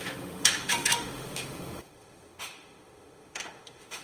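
A few light metallic clicks and clinks from fitting a wrench to the nylon-insert lock nut on an outer tie rod end stud, over a low steady hum. The hum cuts off abruptly about halfway, leaving only a few faint ticks.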